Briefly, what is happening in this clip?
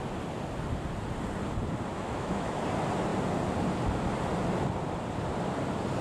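Wind rushing over the microphone, loud and steady.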